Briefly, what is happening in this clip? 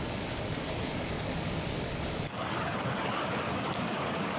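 Steady rush of a stream cascading over rocks, heard as an even hiss.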